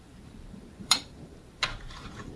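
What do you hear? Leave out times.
Powder-coated metal parts of a manual playing card shuffler knocking and clicking as they are fitted together.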